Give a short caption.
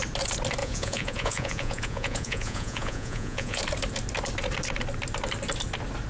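Computer keyboard typing in quick irregular runs of key clicks, with a few dull thumps.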